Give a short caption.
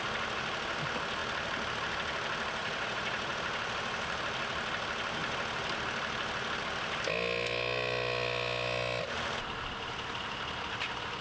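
ARB CKMA12 12-volt on-board air compressor running to inflate a tire through a coiled airline.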